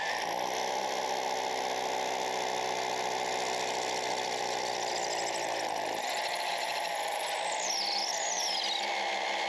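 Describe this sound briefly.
Parkside Performance 20 V cordless rotary hammer drilling with a 10 mm masonry bit into a rendered wall, running steadily.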